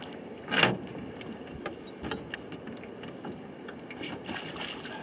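Knocks and clunks of a small aluminium boat's hull and seats as people move about in it: one loud thump about a second in, then light scattered knocks and rattles.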